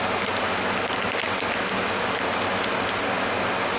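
Short hook pick and tension wrench working in a 5-pin vending machine lock: faint scattered metallic clicks, with a quick cluster about a second in, over a steady hiss.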